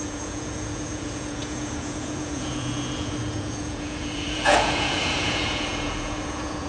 Soundscapes > Urban
Roma Rooftop EarlyMorning june2025 4
Morning (7.30AM) on the rooftop of the Swiss Institute, Roma, june 2025. Some birds : seagulls, swifts and parrots. Movements of a crane in the nearby construction site, jackhammers. General rumble of the city, distant traffic. An air conditioner until +/- 5'. Sur le toit de l'Istituto Svizzero de Rome le matin (7h30), juin 2025. Quelques mouettes, martinets, perruches. Les mouvements d'une grue, sur le site d'un chantier tout proche, ainsi que des marteaux-piqueurs. Bruit de fond de la ville et trafic distant. Ron-ron d'un climatiseur jusqu'à env.5mn.
air-conditioner, ambiance, birds, cityscape, construction, crane, crows, field-recording, istituto-svizzero, italia, Italie, jackhammer, morning, parakeet, parrot, Roma, rooftop, seagull, swift